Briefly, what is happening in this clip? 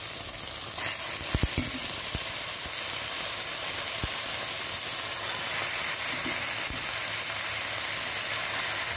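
Raw chicken pieces sizzling in hot oil in a pot with sautéed ginger, onion and garlic.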